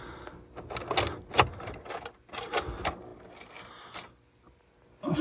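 A few faint, scattered clicks and rustles of handling at an open heat pump control panel, with no blower or compressor running.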